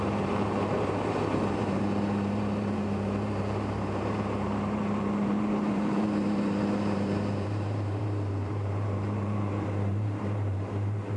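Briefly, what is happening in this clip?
Bombardier Dash 8 Q400's Pratt & Whitney PW150A turboprops at takeoff power, heard inside the cabin: a steady, low propeller drone with a higher whine, over rumble from the takeoff roll.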